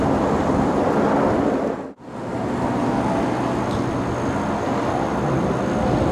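Distant jet aircraft engines rumbling steadily around the airport. The sound cuts out for a moment about two seconds in, then comes back.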